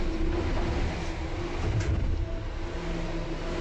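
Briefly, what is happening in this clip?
Seibu 2000 series electric train heard from inside the car.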